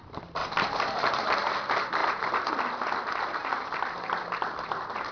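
Audience applause: many people clapping together, starting about half a second in.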